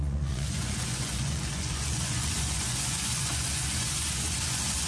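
Sprouted mung beans and chana with onions sizzling in a frying pan, stirred with a wooden spatula: a steady frying hiss that fills in about half a second in, over a low hum.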